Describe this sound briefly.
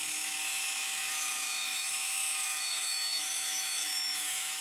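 Angle grinder with a cut-off disc spinning up.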